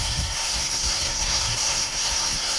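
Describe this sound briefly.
Angle grinder with a cutting disc running under load, cutting a fiberglass bulkhead panel along a marked line.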